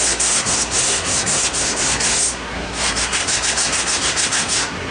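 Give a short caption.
Hand sanding a wooden raised-panel door with 150-grit sandpaper on a sanding block, rubbed back and forth along the panel's groove.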